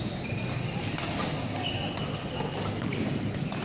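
Badminton rally: several sharp cracks of rackets striking the shuttlecock, with short squeaks of court shoes on the floor near the start and about two seconds in, over the steady murmur of a busy sports hall.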